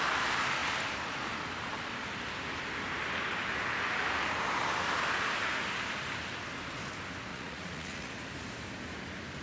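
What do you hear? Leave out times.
Long freight train of autorack cars rolling past at close range, a steady rumble and clatter of steel wheels on rail.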